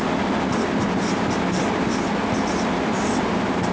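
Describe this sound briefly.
Marker pen writing on a whiteboard: faint, quick, irregular scratchy strokes over a low room hiss.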